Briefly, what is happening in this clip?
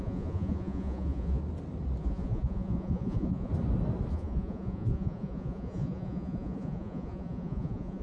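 Steady city traffic noise of an open urban square, a continuous low rumble from passing vehicles.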